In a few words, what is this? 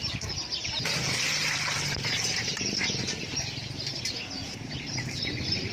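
pouring water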